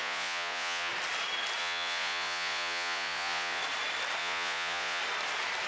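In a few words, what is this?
crowd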